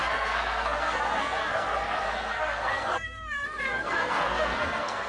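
Snickering laughter, with a short, wavering, high-pitched cry about three and a half seconds in.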